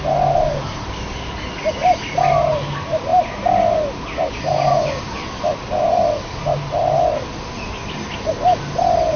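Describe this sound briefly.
Spotted dove cooing: short soft coos repeated in groups of two or three. Faint chirps from small birds sound in the background.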